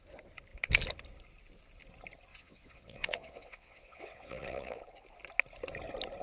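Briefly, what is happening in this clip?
Muffled underwater water noise around a submerged camera, swelling and fading with gurgling water movement.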